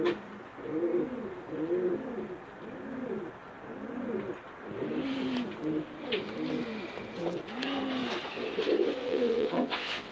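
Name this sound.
pigeon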